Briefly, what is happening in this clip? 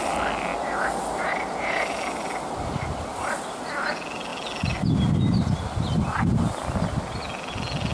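Frogs calling at a pond, a scatter of short croaks.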